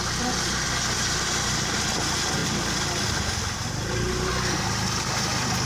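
Honda Dio scooter engine running steadily at a distance while it rides through a shallow stream, over a steady rush of flowing water.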